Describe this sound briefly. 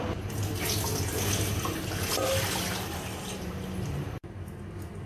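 Kitchen food-preparation sounds in several short clips.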